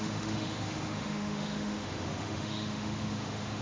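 Steady low mechanical hum, with a bird's short high chirps repeating about once a second.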